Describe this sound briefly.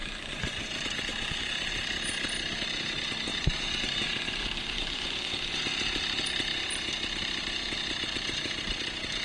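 Trials motorcycle engine being blipped, its revs rising and falling again and again as the bike works through the section.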